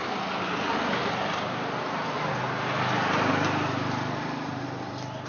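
A road vehicle passing by, its engine and tyre noise swelling to a peak about three seconds in and then fading away.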